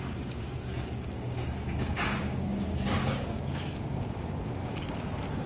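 Tire-shop machinery: a steady low mechanical hum, with two short hisses of compressed air about two and three seconds in.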